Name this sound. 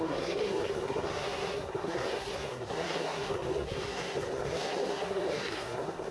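train horn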